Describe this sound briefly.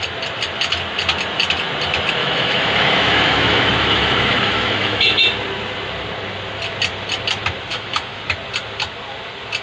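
Short metallic clicks and taps from a hydraulic bottle jack in a shop-made press being worked to press a new shaft into a ceiling fan.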